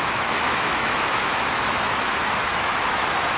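Steady hum of distant city traffic, with a few faint ticks.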